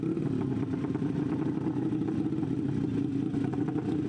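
Two 150 cc 'sleep engine' drag bikes running together at the start line, their engines chattering at a fast, steady pace.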